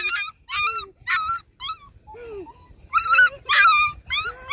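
Puppy whimpering and yelping in a run of short, high-pitched cries, with a quieter gap about one and a half seconds in before the cries pick up again.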